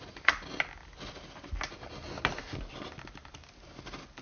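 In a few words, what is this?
glue gun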